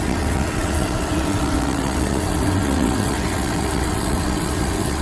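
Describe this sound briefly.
Kintetsu 5211-series and 9000-series electric train standing at the platform, its onboard equipment giving a steady low hum.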